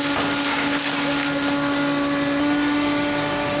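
Steady drone of a fishing boat's machinery, a constant low hum that shifts slightly about halfway through, with a few knocks in the first second as the catch is handled.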